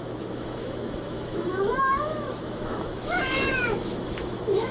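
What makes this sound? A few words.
cat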